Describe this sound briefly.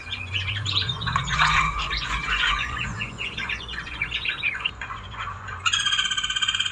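Mixed chorus of caged songbirds in an aviary.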